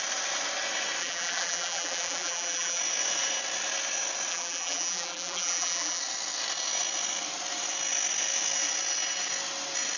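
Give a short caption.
Benchtop bandsaw running with a steady hum, its blade cutting through thin plywood to rough out a gusset.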